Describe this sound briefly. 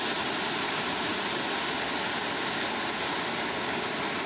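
Waterfall: a loud, steady rush of falling water, unchanging throughout.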